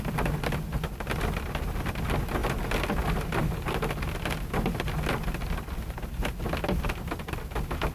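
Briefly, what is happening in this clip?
Rain falling on a car, heard from inside the cabin: dense, irregular taps of drops over a steady low rumble.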